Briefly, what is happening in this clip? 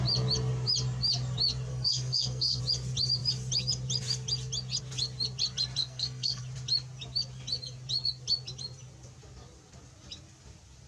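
Young chicks peeping: rapid runs of short, high peeps.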